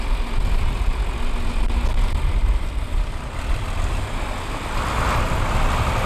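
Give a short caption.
Farm tractor engine running close by. It is a loud, continuous mechanical noise with a heavy low rumble that swells and eases.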